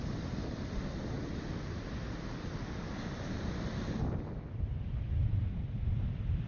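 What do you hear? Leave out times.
Lake Erie storm surf: waves breaking and water washing up over the sand in a steady hiss.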